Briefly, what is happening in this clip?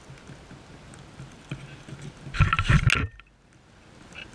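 Sulphur-crested cockatoos feeding on seed at close range: faint, scattered clicks and crunches of beaks working the seed.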